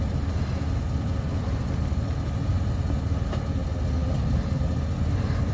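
2010 Porsche Cayenne GTS's V8 idling with a steady low hum while its air suspension raises the body, with a faint click about three and a half seconds in.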